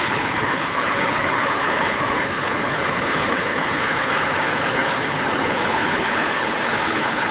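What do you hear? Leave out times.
Heavy diesel semi truck idling steadily, a constant rumble with a steady whine over it.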